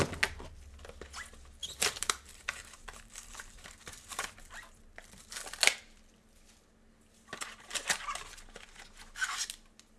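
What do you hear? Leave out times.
Topps Museum Collection baseball card boxes and packs being torn open and handled by gloved hands: irregular tearing and crinkling of wrapping, with scattered sharp clicks and knocks of cardboard.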